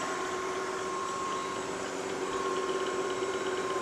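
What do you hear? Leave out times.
Lagun vertical milling machine running at about 2500 RPM, a 1/4-inch end mill cutting a slot in plastic under power feed: a steady machine whine with two held tones over a hiss.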